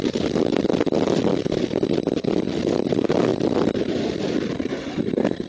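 Wind buffeting an outdoor nest-camera microphone: a steady, rough rush that swells and dips, with a few faint clicks.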